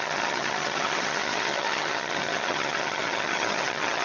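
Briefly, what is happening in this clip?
A road tourist train's engine running steadily, with the rolling noise of its carriages, heard from aboard an open carriage as it moves.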